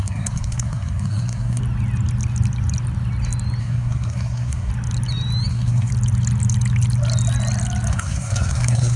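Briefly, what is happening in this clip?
Water running through a tube into the base of a large plastic vacuum chicken waterer as it fills, a steady pouring and trickling with a low hum underneath.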